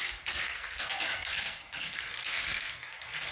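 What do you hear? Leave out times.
Powered plastic chain elevator of a Marble Genius marble run running, its chain links making a dense, continuous clicking clatter.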